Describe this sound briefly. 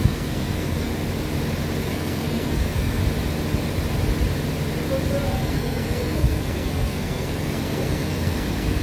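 Steady car-repair-shop background noise: an even rushing hiss with a low hum, and a few faint knocks.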